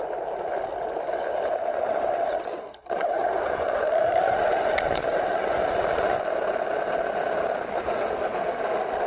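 Large RC car's electric motor and drivetrain running at speed, heard close up from the camera mounted on the car: a loud, steady whine that cuts out for a moment about two and a half seconds in, then picks up again and drops away at the end as the car stops.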